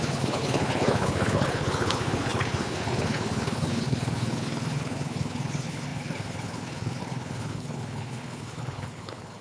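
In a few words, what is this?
engine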